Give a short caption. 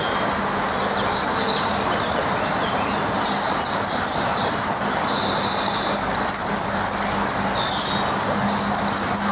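A songbird singing in several bouts of quick, high trilled phrases, over a steady background rush and faint hum.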